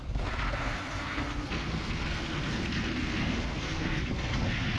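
Wooden dog sled runners sliding over snow while the dog team pulls, with wind rumbling on the microphone: a steady noise.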